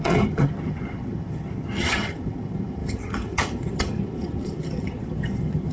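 Handling of a small plastic retractable tape measure: a sharp clack about a third of half a second in, a short rustle around one and a half seconds in, then a few light clicks as the tape is drawn out.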